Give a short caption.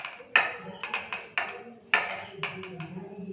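A hand pressing and patting a cutlet into breadcrumbs on a steel plate: an irregular string of sharp clicks and taps, with a steady low hum underneath.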